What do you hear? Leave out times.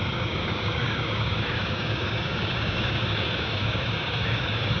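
Steady low outdoor rumble with no distinct events, the kind of noise that wind on the microphone or far-off traffic makes.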